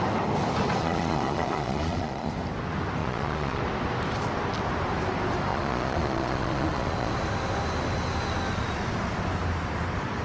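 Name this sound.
light-rail train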